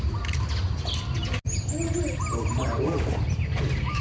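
Chickens clucking and small birds chirping in short repeated calls over a steady low rumble. The sound cuts out for an instant about one and a half seconds in.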